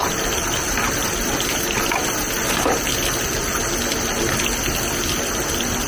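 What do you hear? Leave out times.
Shredded plant material being scooped by hand and dropped into a plastic bucket: scattered soft rustles and patters with a few sharper knocks.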